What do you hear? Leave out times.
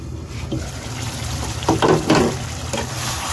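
Thick kohlrabi curry bubbling hard in an open pan, a steady crackling hiss of boiling gravy.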